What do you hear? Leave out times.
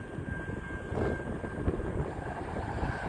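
Wind buffeting the microphone over the low rumble of a diesel freight train approaching from a distance. A faint steady high tone runs throughout.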